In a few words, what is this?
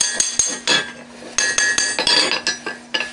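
hammer on anvil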